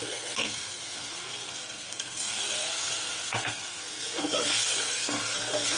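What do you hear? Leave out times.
Spice masala sizzling as it fries in an aluminium pan, stirred with a steel spoon that scrapes the bottom and clicks against the pan a few times.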